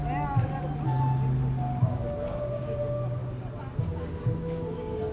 Bratislava, Ružinov, Slovenská republika - Miletička
Soleado, celé pečené